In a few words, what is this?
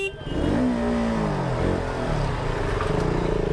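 motorcycle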